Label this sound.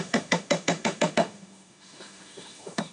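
hammer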